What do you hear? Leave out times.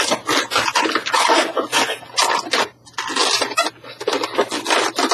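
Latex twisting balloons rubbing and scraping against each other and the hands as a black 160 balloon is twisted into a bubble and locked into an ear twist: an irregular run of short scratchy rubbing sounds.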